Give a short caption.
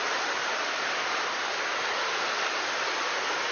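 Steady, even rushing noise of the outdoors.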